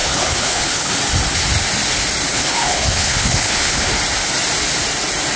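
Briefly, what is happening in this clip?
Steady rushing of a waterfall and a shallow rocky river flowing.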